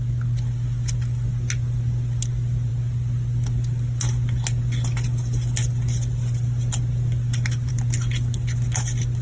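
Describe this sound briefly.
Small sheet of origami paper being opened out and creased between fingers.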